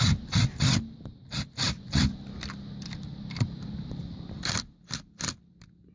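A socket driver turning a bolt on an aluminium solar-panel mounting bracket: about a dozen short metal-on-metal scrapes and clicks in quick groups, tailing off near the end.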